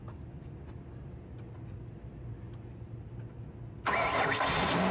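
Ford Windstar's V6 engine starting: about four seconds in the starter cranks it and it catches at once and keeps running, on a battery that is failing. Before that there is only a faint low hum.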